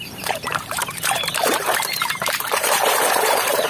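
Muddy water sloshing and splashing in a plastic tub as a plastic mask is dunked and scrubbed in it, louder in the second half.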